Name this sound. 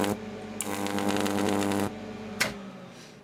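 electric arc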